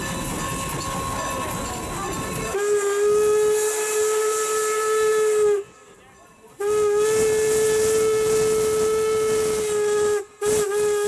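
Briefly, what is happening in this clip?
Norfolk and Western #475's steam whistle blowing close by over the locomotive's running noise: two long blasts, a short one and a final long one, the standard grade-crossing signal.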